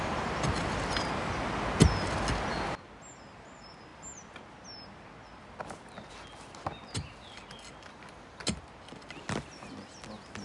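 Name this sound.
digging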